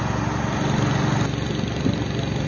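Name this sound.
engine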